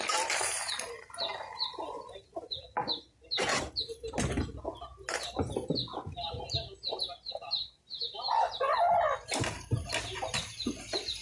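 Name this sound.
chicken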